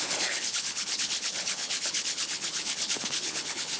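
Two hands rubbing briskly against each other, skin on skin, in a fast even rhythm of roughly nine strokes a second, as a hand-warming exercise.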